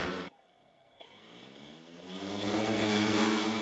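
Quadcopter drone's electric rotors buzzing. The sound cuts off abruptly half a second in, then a rotor hum rises in pitch and grows louder as the motors spin up.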